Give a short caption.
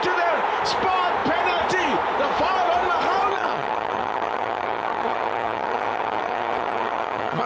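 Stadium crowd noise: many voices shouting and calling at once in a steady din.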